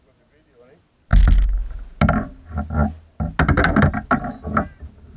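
Irregular knocks and thumps start suddenly a little over a second in, after near quiet, with a short lull near the end.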